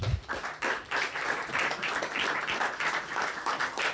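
Audience applauding: a dense run of hand claps that starts abruptly.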